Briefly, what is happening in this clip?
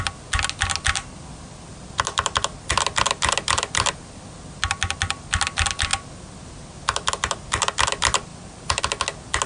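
Mechanical keyboard being typed on.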